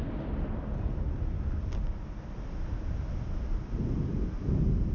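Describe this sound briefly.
Wind buffeting the camera microphone: an uneven, rumbling rush of air.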